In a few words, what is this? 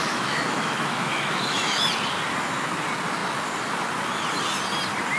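songbird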